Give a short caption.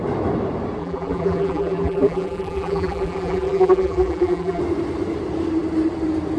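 Keihan 8000-series electric train running into an underground station and braking.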